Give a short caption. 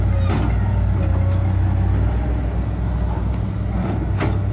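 Komatsu PC200-8M0 hydraulic excavator working, its diesel engine running steadily with a faint steady whine over the low hum.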